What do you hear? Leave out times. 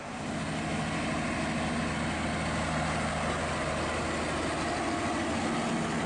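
Heavy diesel trucks going by on the highway.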